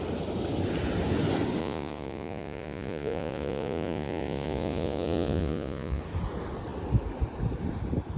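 Surf washing on a beach, with wind buffeting the microphone. A short call rises and falls about halfway through, and a few low thumps come near the end.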